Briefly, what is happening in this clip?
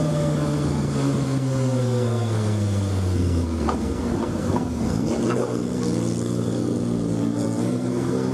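Motorcycle engine under way.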